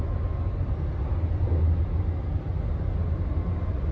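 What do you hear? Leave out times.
Steady low rumble of a Shinkansen N700A high-speed train running, heard from inside the car.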